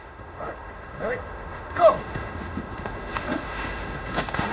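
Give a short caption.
English cocker spaniel barking and yelping in excitement, several separate calls.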